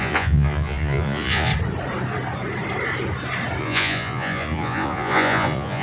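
Crinkling and rustling of a plastic bag being pulled out of a backpack, in short scattered bursts with the sharpest crackle about three and a half seconds in, over a low steady rumble.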